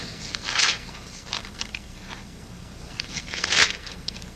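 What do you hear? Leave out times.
Thin Bible pages being turned and rustled close to a microphone, in three main bursts of rustling with small crackles between.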